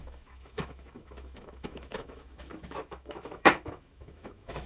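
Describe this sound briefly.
Plastic rear fender of a motocross bike being pushed and wiggled onto the frame by hand: irregular plastic knocks, clacks and rubbing.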